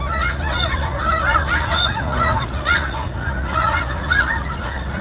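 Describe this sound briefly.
A large flock of snow geese calling, a steady chorus of many overlapping short, high honks.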